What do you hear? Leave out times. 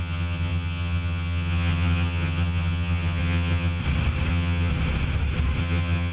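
Ultralight aircraft's engine and propeller running steadily in flight, a loud, even drone with air rushing past the microphone.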